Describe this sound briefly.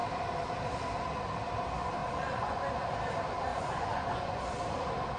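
Interior running noise of a Kawasaki–CRRC Sifang CT251 metro train in motion, heard from inside a passenger car.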